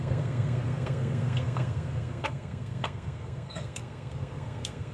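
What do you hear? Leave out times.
Scattered sharp metal clinks of a wrench working on the fuel injector of a 186F air-cooled diesel engine, over a steady low hum.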